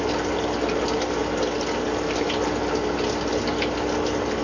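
Nutrient solution raining down inside a vertical hydroponic tower: a quiet, steady patter of falling and splashing water with scattered drips, over a faint steady hum.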